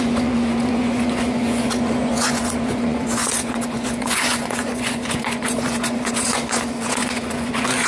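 Cardboard carton of a frozen meal being handled and torn open by hand: irregular scrapes, crinkles and rips starting about two seconds in, over a steady low hum.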